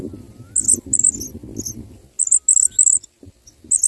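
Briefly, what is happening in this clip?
Pipit nestlings begging.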